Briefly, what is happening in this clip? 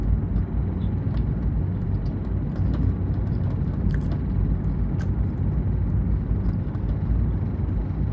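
Steady low background rumble, with scattered light clicks and taps from handling clear plastic clamshell food containers and wooden chopsticks.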